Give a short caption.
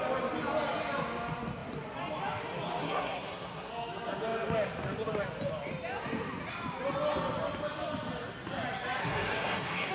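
Many children's voices chattering and calling over one another in a gymnasium, with balls thudding and bouncing on the hardwood floor.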